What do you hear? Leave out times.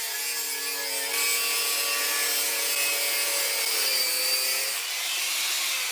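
Electric angle grinder with a cutting disc cutting into an LCD monitor screen: a hissing grind over a motor whine whose pitch sags and recovers as the disc bites.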